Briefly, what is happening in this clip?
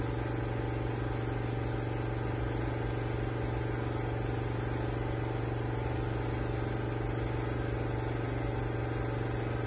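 Engine-driven pressure washer running steadily, a constant even drone while the roof is being jet-cleaned.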